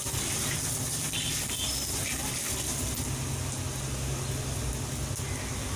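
Coriander seeds, cumin and dried red chillies roasting in a little oil in a clay pot, giving a soft steady sizzle, with a few faint scrapes and clicks of a wooden spatula moving the spices.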